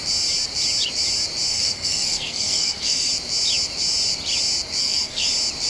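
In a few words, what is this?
cricket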